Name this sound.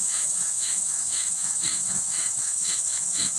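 breathing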